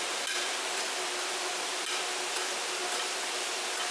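A few faint, sharp ticks at irregular intervals, some about half a second apart, over a quiet steady hiss.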